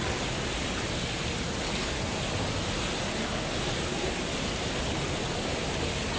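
Hot-tub jets churning the water with a steady rushing noise.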